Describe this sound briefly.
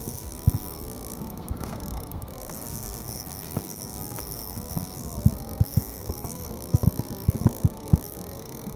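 Steady high buzzing of summer insects, with irregular soft knocks and rubbing from the rod and gloved hand moving close to the microphone as a fish is played on a spinning rod.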